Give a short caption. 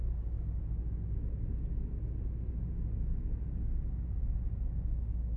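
Car cabin noise while driving at a steady speed on an open road: a steady low rumble of engine and tyres.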